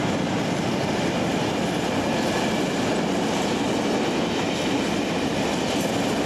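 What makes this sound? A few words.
freight train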